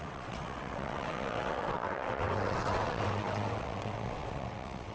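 A vehicle passing on the street, its noise swelling to a peak about two and a half seconds in and fading away, with a low engine hum under the loudest part.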